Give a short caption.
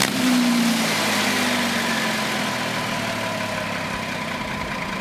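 P-51D Mustang's Packard V-1650 Merlin V12 engine running steadily at low power.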